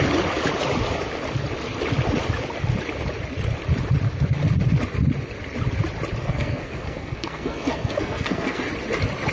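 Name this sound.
wind and waves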